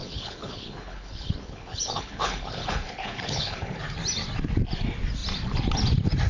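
A blue French bulldog and fawn French bulldog puppies making short vocal noises as they play-fight. A low rumbling noise grows louder over the second half.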